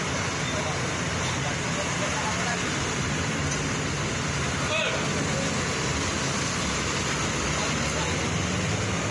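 Steady street noise from the cars' engines running, with indistinct voices of a crowd in the background.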